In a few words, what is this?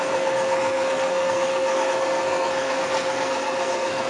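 drill press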